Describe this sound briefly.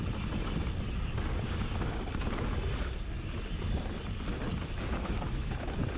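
Steady wind rushing over the microphone of a camera carried on a mountain bike in motion, with rumble and rattle from the tyres and bike on a dirt trail beneath it.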